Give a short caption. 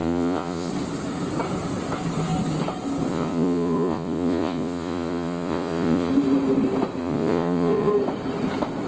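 A steam-hauled passenger train approaches and passes close by, growing louder throughout.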